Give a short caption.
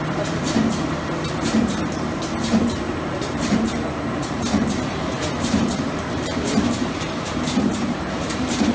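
Dynamic Plus wet wipes packaging machine running.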